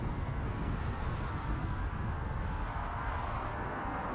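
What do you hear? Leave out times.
A Kia Cerato being driven on a busy road: continuous road and traffic noise.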